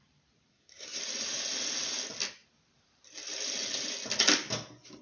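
Industrial lockstitch sewing machine running, stitching layers of cotton fabric strips onto a nonwoven base. It sews in two steady runs of about a second and a half each with a short pause between, followed by a few sharp clicks near the end.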